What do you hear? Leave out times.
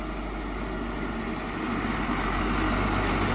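A loaded Hino dump truck's diesel engine working up a dirt road, growing louder as it approaches.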